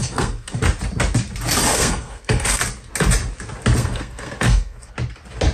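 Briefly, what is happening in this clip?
Irregular plastic clicks and knocks from handling a smoke detector while its battery is changed.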